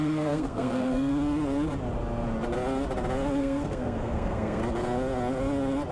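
2005 Kawasaki KX250's single-cylinder two-stroke engine revving under way, its pitch rising and dropping several times as the throttle is opened and shut through the track's sections.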